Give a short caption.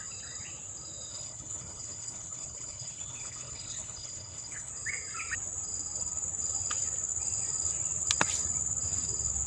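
Forest ambience: insects trilling steadily at a high pitch, one of them pulsing evenly, with bursts of bird chirping several times.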